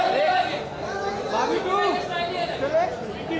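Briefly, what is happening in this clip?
Overlapping chatter of a group of photographers, several voices calling out and talking over one another.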